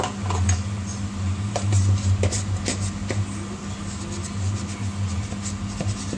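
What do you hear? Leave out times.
Light clicks and knocks of kitchen containers being handled, among them a plastic tub's lid being taken off, over a steady low hum.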